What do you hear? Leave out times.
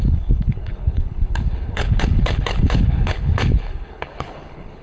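Paintball markers firing.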